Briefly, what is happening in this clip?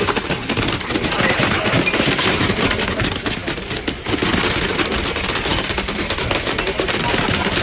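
Wet concrete pouring from a concrete pump hose into stair formwork.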